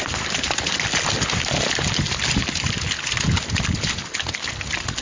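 Herd of yaks at a watering place: low, irregular grunting, with scattered clicks and splashes of hooves in mud and water.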